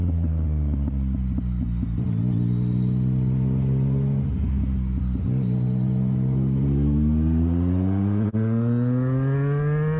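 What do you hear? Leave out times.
Motorcycle engine under way.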